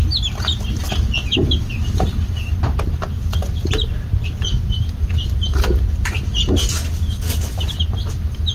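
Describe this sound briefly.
Baby Polish chicks peeping: many short, high chirps, one after another, over a steady low hum.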